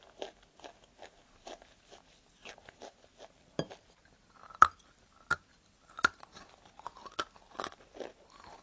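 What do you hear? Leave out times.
Biting and chewing a chunk of dry white clay.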